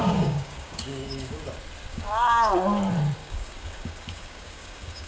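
Amur (Korean) tiger calling twice, about two and a half seconds apart. Each call is a short moan whose pitch rises and then falls.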